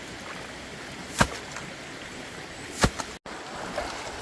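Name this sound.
knocks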